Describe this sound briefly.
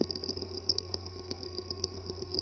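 Hard drive with a physically damaged disk assembly running.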